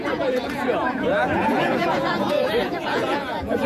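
Several people talking over one another: chatter from the ringside crowd and corner men, with no single clear voice.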